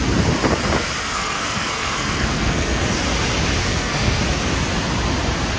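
Wind buffeting the microphone: a loud, fluttering rush that eases slightly for about a second, half a second in.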